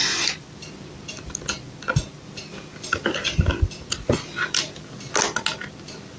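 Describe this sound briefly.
Scattered light clicks and taps with brief rustles as hands handle the laptop's bottom cover.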